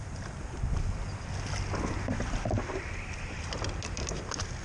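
A landing net dipped into the water beside a plastic kayak to scoop up a tautog: water sloshing and splashing, two knocks about two and a half seconds in, then a spatter of crackling splashes as the fish is netted, over a low rumble of wind on the microphone.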